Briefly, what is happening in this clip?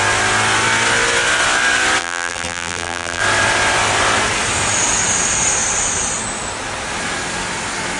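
Audi R8 race car's engine heard on board at speed, its pitch climbing through each gear and dropping back at every upshift, over heavy wind and tyre noise.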